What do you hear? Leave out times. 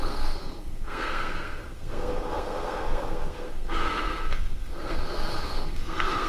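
A man breathing hard, out of breath from a workout.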